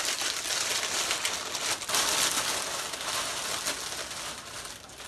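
Clear plastic packaging crinkling and rustling as a garment is handled and pulled out of its bag, easing off near the end.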